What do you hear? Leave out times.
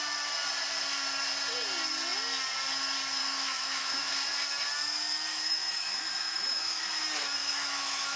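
Oscillating cast saw running continuously as it cuts through a child's arm cast, a steady, loud motor whine. Its pitch dips and recovers several times as the blade is worked along the cast.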